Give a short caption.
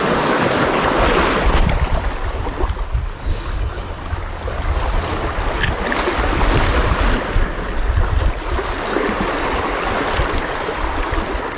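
Sea waves washing over shoreline rocks, swelling and ebbing in surges.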